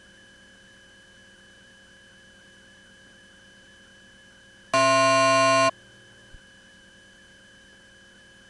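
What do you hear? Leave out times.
Steady electrical hum with faint high whining tones on the aircraft's intercom audio feed.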